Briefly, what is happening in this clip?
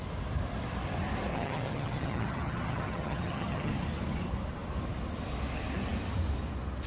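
Outdoor road ambience: a steady low rumble of vehicle traffic.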